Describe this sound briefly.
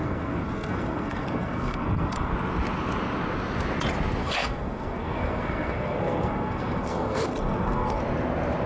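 Steady wind-and-water noise aboard a small fishing boat.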